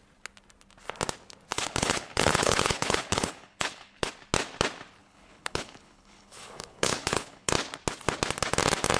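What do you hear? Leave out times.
Weco Blitzknatterbälle, small category 1 crackling balls, going off.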